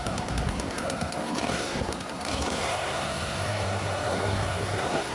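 Chainsaw running, its pitch changing about halfway through.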